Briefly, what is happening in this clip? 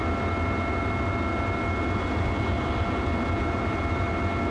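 Helicopter in flight, heard on board: a loud, steady engine and rotor noise with a constant high whine over it.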